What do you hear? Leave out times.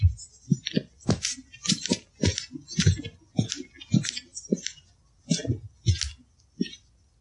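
Footsteps crunching through dry leaf litter and twigs on a forest floor.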